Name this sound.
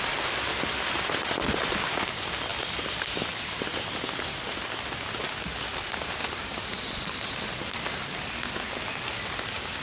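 rain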